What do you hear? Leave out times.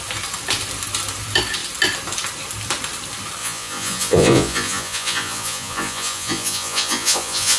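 Food frying in oil in a pan, a steady sizzle with a spatula now and then scraping and knocking against the pan.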